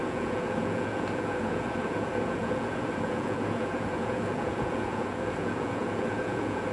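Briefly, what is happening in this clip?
Steady mechanical hum over an even rushing noise, unchanging in level and pitch throughout.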